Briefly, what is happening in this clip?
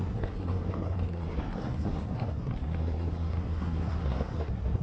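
Off-road vehicle engine running as it drives a sandy trail, its pitch rising and falling with the throttle, over a steady rush of wind and tyre noise.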